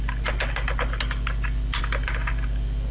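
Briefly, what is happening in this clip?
Typing on a computer keyboard: a run of irregular key clicks.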